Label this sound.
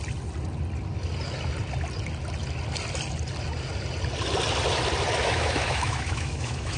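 waves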